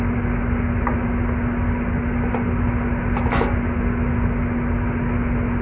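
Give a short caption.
Steady low hum and hiss of kitchen background.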